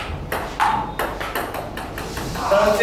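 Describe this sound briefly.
Table tennis ball being hit back and forth in rallies, clicking on the paddles and bouncing on the table in quick runs of sharp ticks.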